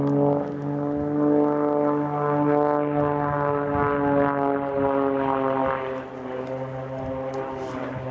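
Extra 330SC aerobatic monoplane's six-cylinder Lycoming engine and propeller running at high power, a strong, steady droning tone. It drops a little in pitch and loudness about two-thirds of the way in.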